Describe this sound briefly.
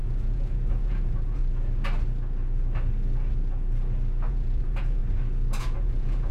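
GE Spacemaker DSKS333E laundry dryer running, with a steady low hum from the tumbling drum and motor.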